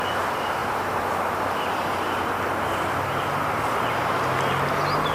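Steady riverside ambience: a constant rushing noise with a few faint bird chirps, and a low engine drone that rises a little in pitch about halfway through.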